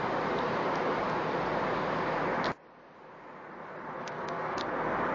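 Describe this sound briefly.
Steady engine noise of ScotRail diesel multiple units idling in a station's train shed.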